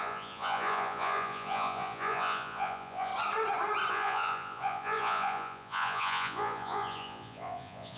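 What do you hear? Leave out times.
Dogs barking and yipping over and over, with some whining.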